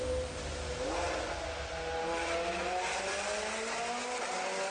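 Ferrari V8 engines accelerating hard in a road tunnel, the engine note rising steadily for several seconds and echoing off the tunnel walls.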